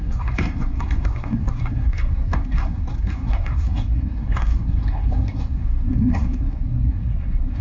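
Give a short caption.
A Jindo dog chewing kangaroo jerky, with irregular crunching clicks of its teeth on the treat.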